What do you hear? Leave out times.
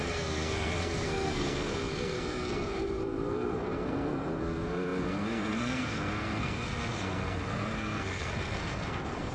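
A 1981 Suzuki PE250's two-stroke single-cylinder engine, heard from on the bike as it is ridden. The engine revs rise in pitch several times through the gears and fall back at each shift or roll-off.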